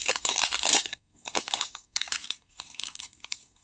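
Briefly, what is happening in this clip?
Shiny plastic wrapper of a Snickers Minis chocolate bar being crinkled and torn open by hand, in irregular bursts of crackling.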